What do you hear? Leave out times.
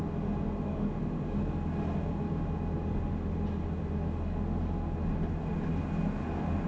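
Cogwheel train running downhill: a continuous low rumble of the running gear on the rack track.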